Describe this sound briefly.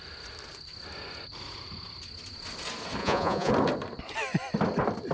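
Steady high insect trill.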